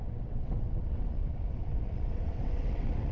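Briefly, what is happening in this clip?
Cab noise of a Scania Fencer F1 coach on the move: a steady low engine and drivetrain drone with road and tyre noise.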